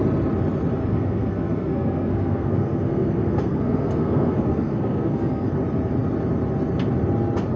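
Tractor engine running steadily while its hydraulics open the trailer's front door, with a few light clicks about halfway through and near the end.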